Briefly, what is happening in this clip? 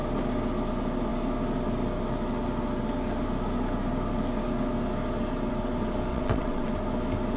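Steady machine hum, a motor running at a constant pitch.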